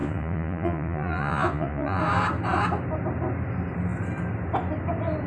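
Domestic chickens clucking in a few short bursts, the loudest at the start and around two seconds in, over a steady low hum.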